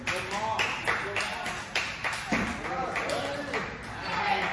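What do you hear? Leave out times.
Table tennis ball clicking sharply off the rubber paddles and the tabletop as it is hit back and forth, in short quick strings of strikes. Voices talk through the later part.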